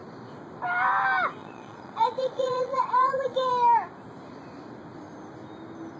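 A child's high voice calling out without clear words: a short cry about half a second in, then a longer wavering call from about one and a half to three and a half seconds in, over a steady outdoor background hiss.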